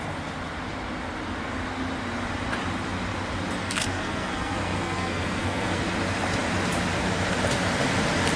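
Class 150 diesel multiple unit drawing slowly into the platform, its underfloor diesel engines running steadily and growing louder as it approaches. A short click about halfway through.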